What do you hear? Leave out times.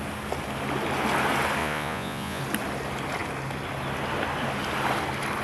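Seaside ambience: a steady rush of surf and wind buffeting the microphone, over a low steady hum.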